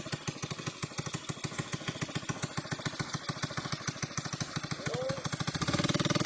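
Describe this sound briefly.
Motorcycle engine running at a slow, even idle.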